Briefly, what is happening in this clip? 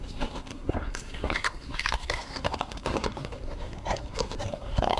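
Close-miked eating: a person biting into and chewing a yellow-crusted dessert, with rapid crunches and wet mouth sounds throughout.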